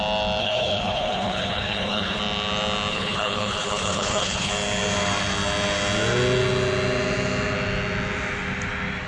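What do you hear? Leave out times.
Radio-control model aircraft's motor and propeller heard in flight from a distance as a steady, many-toned drone; the plane is fitted with an undersized propeller.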